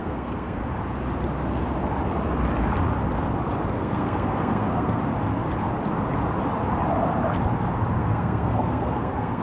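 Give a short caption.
City street traffic.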